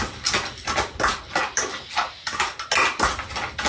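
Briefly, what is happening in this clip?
Dog food being readied at a kitchen counter.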